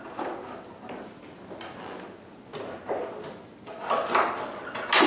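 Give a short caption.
An upholstered Pilates reformer carriage pad being worked loose and lifted off the carriage: a run of knocks, scrapes and rustles.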